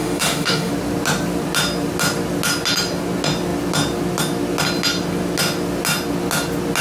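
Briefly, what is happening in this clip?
Hand hammer striking white-hot steel on an anvil, forge welding the collared joint of a branching scroll.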